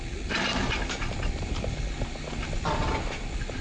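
Mountain bike towed uphill by a T-bar drag lift, its tyres rolling and crunching over a gravel track, with small rattles and ticks from the bike. Two louder bursts of noise come about half a second in and just before three seconds.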